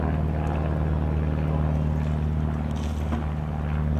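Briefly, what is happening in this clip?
A steady low motor hum, like an engine or generator running, with faint indistinct voices in the background.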